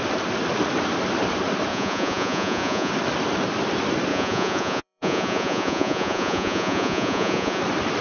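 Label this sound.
waterfall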